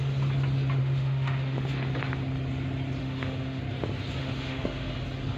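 A motor hums steadily at a low pitch, with a few faint sharp clicks over it.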